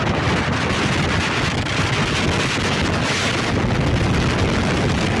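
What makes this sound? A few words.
wind noise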